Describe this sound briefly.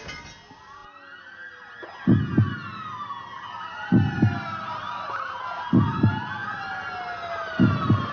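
Several emergency-vehicle sirens wailing over one another, rising and falling.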